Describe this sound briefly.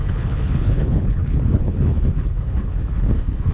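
A fishing boat's engine runs steadily while wind rumbles on the microphone.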